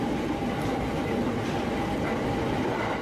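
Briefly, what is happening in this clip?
JR East E231-0 series commuter electric train running at steady speed, heard from inside its front car: continuous wheel-and-rail running noise with wheels clacking over rail joints and a steady whine beneath.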